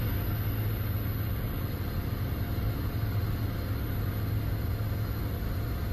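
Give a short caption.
Helicopter running: a loud, steady low drone of rotor and engine with an even rush of noise.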